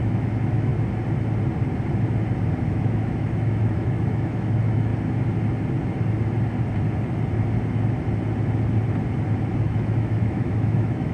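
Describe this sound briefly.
Jet airliner's engines running at low power on the ground, heard inside the cabin as a steady drone with a strong low hum.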